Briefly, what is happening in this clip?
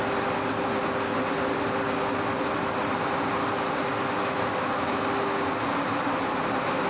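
Multi-stage red chilli grinding plant running: a loud, steady machinery drone with a constant whine held throughout.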